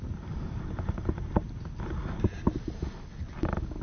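Low rumble of wind on the microphone with scattered light clicks and knocks from a fish and gear being handled in a plastic kayak.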